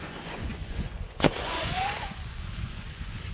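Wind buffeting the microphone of a GoPro action camera carried by a moving skier, a steady low rumble, with one sharp click or knock a little under one and a half seconds in.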